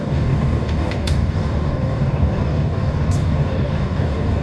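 Steady low rumble of an engine running at a distance, with a couple of faint clicks about a second in and near the end.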